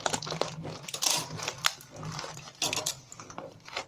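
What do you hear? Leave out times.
A tape-wrapped parcel being handled and opened: the brown packing tape and plastic wrapping crinkle and tear in short crackly bursts, with sharp little clicks and taps against the hard countertop.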